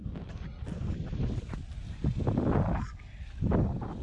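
Rumbling wind and handling noise on a hand-held camera's microphone as it swings against clothing, with a few light clicks. There are two louder rushes, one just past halfway and one near the end.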